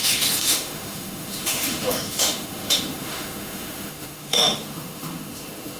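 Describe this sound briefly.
Fingers peeling the shell off a steamed soft-boiled egg over a ceramic plate: quiet, irregular crackles and small clicks of shell.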